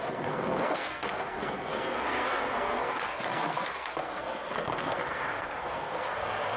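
Skateboard wheels rolling on rough street pavement with a steady gritty rumble, broken by a few sharp clacks of the board.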